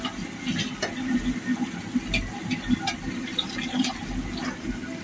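Onion, garlic and ginger paste frying in soybean oil in a pan, bubbling with a steady sizzle and many small, irregular pops and crackles.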